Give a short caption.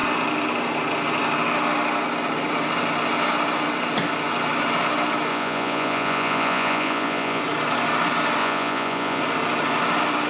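Milling machine running.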